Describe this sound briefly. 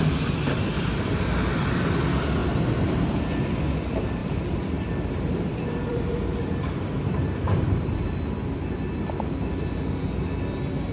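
Container gantry crane at work unloading a container ship.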